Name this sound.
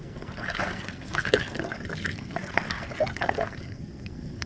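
water splashing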